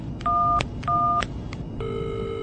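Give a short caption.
Mobile phone being dialed.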